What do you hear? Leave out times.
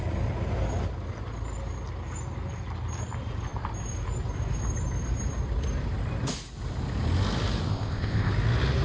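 Street traffic: engines and tyres of passing cars and minibuses, a steady low rumble.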